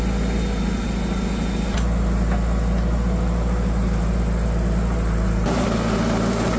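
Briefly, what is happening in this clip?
Heavy diesel machinery engines running steadily with a deep hum.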